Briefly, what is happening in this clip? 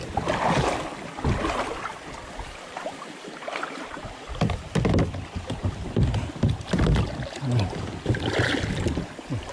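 Kayak on a river.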